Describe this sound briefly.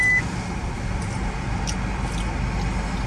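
Steady low rumble of a road vehicle, as from a moving car.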